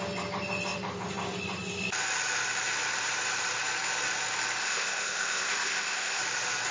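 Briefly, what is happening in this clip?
Workshop machinery running.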